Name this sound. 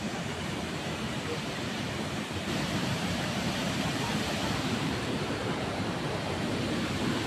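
waterfall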